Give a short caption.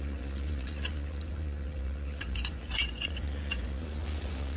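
Scattered small clicks and clinks of stones and shells knocked together underfoot and by hand while foraging on a rocky tidal flat.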